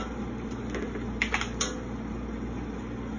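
Light clicks and taps from a white wired earphone cable being handled and moved across the desk: about five in the first half, the last the sharpest, over a steady low hum.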